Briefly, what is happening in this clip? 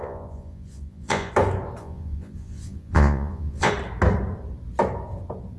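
Car bonnet being unlatched and lifted: a run of about a dozen sharp clunks and knocks of the metal hood and its safety latch, irregularly spaced.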